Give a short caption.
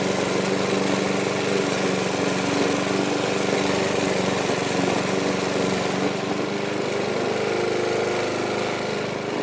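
Lawn mower engine running steadily with a droning hum.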